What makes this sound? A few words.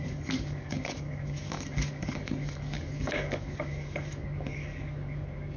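handling noise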